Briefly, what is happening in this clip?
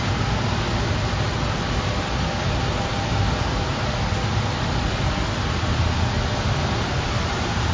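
Steady rushing air noise with a low rumble underneath, unchanging throughout, as from a fan running.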